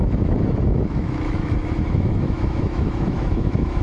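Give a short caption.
Motorcycle engine running steadily while riding a dirt mountain road, buried in a loud, even rumbling noise.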